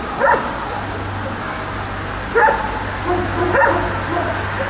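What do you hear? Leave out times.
Dogs barking in short single barks, at irregular intervals.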